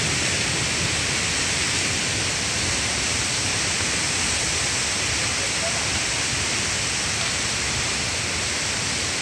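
Steady rushing noise of a waterfall, slowly growing fainter.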